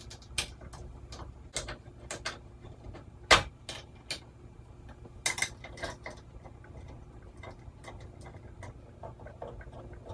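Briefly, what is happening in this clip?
Scattered clicks, ticks and knocks of hand tools and metal parts on a wooden drum carder as its bolts are tightened.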